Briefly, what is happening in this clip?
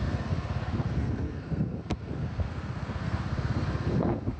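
Motorcycle engine running on the move, with wind rushing over the microphone.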